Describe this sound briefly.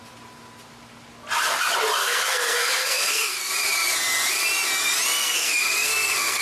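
Shendrones GeyserPhobe cinewhoop drone flying, its motors and ducted propellers giving a high, steady whine whose pitch wavers as the throttle changes.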